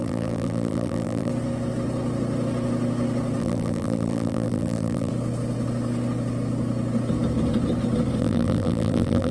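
Round-column mill's motor and spindle running steadily while an end mill cuts a flat on a half-inch threaded shaft; the cutting turns rougher and a little louder about three-quarters of the way through.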